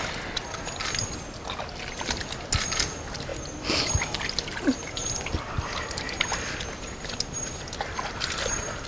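Hands being washed in a plastic basin of soapy water: irregular small splashes, sloshing and dripping as the hands rub and dip.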